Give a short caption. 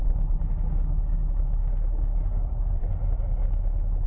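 Driving noise inside a car picked up by a dashcam: a steady low rumble of engine and road.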